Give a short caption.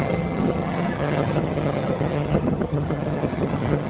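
Type 96 wheeled armoured personnel carrier on the move, heard from on top of the hull: its diesel engine and drivetrain run loud and steady under a haze of road noise.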